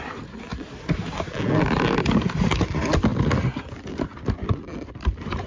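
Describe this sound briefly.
Handling noise from plastic toy parts and their box close to the microphone: irregular clicks and knocks.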